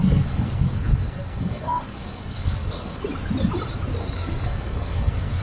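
Wind buffeting the microphone in uneven low rumbles, over the faint wash of choppy waves breaking on a rubble-strewn shore.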